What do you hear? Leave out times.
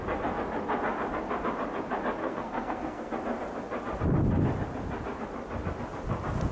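LNER B12 steam locomotive 8572 working hard uphill out of sight, its rapid exhaust beats echoing in the distance.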